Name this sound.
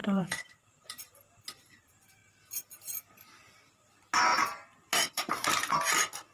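metal bowl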